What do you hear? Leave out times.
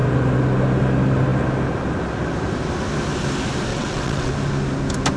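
Car engine running as it drives along, its note climbing and dropping back several times as it accelerates and changes gear, heard from inside an open-top convertible with wind and road noise.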